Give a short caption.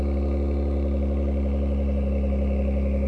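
Genesis G70's twin-turbo 3.3-litre V6 at cold-start fast idle through an Ark Performance cat-back exhaust: a steady, deep exhaust drone from the tailpipes.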